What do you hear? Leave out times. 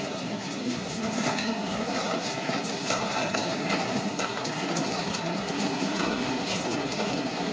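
Takeuchi TL12V2 compact track loader's diesel engine running under load as it drags a rake attachment through hard dirt.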